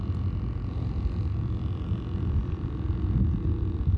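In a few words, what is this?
handling noise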